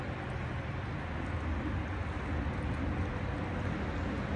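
Steady rush of a flowing stream's riffled current, under a low rumble of road traffic.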